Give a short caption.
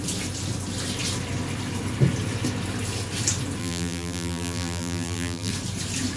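Water running steadily from a tap into a sink, with a few short knocks and clinks.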